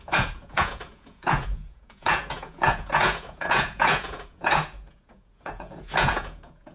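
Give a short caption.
Wing Chun wooden dummy (mook jong) clacking as hands and forearms strike and circle its wooden arms in a huen sao drill, the arms knocking and rattling in their sockets.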